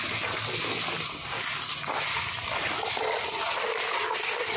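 Long twig brooms sweeping dry ground in repeated scratchy brushing strokes, a steady hiss of bristles scraping on dirt and debris.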